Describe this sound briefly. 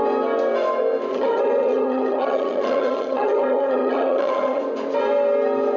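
A ring of five church bells, tenor 10 cwt in A-flat, rung full-circle in rounds: the bells strike one after another from highest to lowest in an even, repeating rhythm, their tones overlapping as each rings on.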